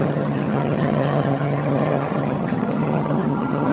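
A steady, low engine drone with voices chattering in the background.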